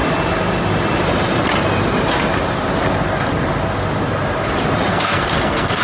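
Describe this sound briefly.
Automatic single-wire chain link fence machine running.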